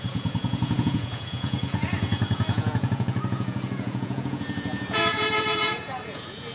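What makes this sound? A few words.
vehicle engine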